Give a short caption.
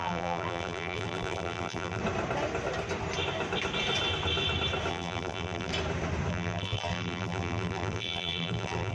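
Street traffic.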